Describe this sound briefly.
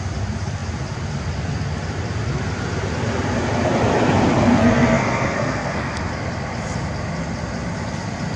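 Steady road-traffic noise.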